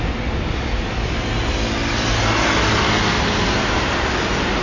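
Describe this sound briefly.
Twin jet engines of a Boeing 737 freighter on its takeoff run: a steady low rumble.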